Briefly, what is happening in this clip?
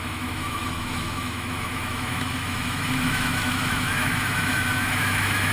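Honda CBF600 SA motorcycle's inline-four engine running steadily on the move, under a wash of wind and road noise.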